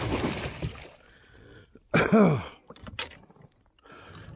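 Water splashing as a musky thrashes in a landing net at the kayak's side, dying away within about a second. About two seconds in comes a short, loud, falling exclamation or exhaled breath from the angler, followed by a few light clicks.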